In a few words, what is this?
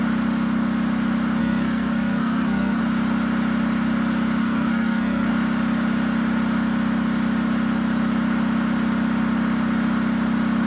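tank engine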